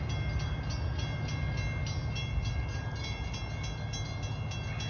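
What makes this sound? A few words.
crossing bell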